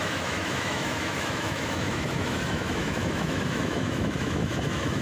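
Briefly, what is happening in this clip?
Maxxi Bimo Xtreme 2.0 L combine harvester running steadily while harvesting rice.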